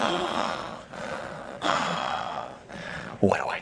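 A man heaving two long, heavy sighing breaths, each about a second, an acted-out sigh of dismay, followed by a short vocal sound near the end.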